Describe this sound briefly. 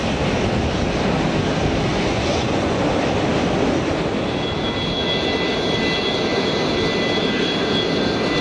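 Airliner jet engines running on an airport apron.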